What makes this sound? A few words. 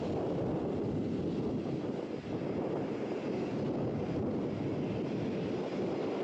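jet engine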